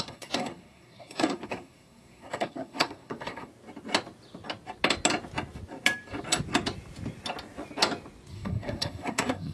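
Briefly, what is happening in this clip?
Hand ratchet wrench clicking in irregular runs of short strokes as it is worked back and forth on a threaded fastener, with light metal knocks from tool and parts.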